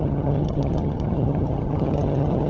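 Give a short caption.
Wind rushing over a helmet-mounted microphone and mountain-bike tyres rolling on a dusty dirt trail during a downhill run, with many sharp clicks and rattles from the bike over rough ground.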